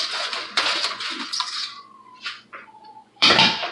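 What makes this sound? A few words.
aluminium foil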